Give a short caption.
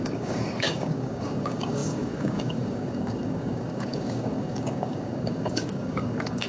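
A person chewing a bite of caramel-filled milk chocolate candy.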